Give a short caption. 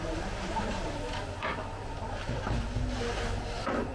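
Wooden bread peel knocking and scraping against the oven's floor and mouth as baked flatbreads are drawn out.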